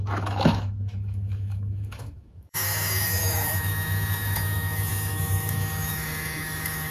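Nova electric lint remover running over fleece pyjama fabric, shaving off the pilling. A steady buzz starts abruptly about three seconds in.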